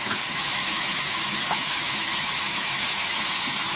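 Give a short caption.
Vertical band saw mill's blade cutting through a wooden log.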